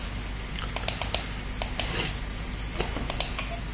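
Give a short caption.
Sharp, irregular clicks from operating a computer's mouse and keys, often two or three in quick succession, over a faint steady room hum.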